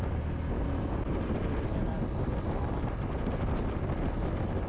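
Steady rush of wind on the microphone from riding a motorcycle, with the motorcycle and road noise beneath it.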